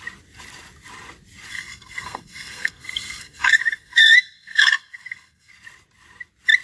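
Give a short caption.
Bow drill worked for a friction fire.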